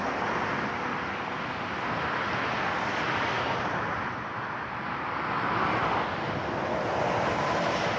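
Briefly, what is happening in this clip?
Dense autobahn traffic of cars and lorries passing at speed: a steady rush of tyre and engine noise that swells and fades as each vehicle goes by.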